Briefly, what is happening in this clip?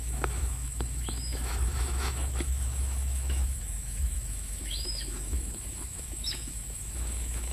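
Wild birds chirping.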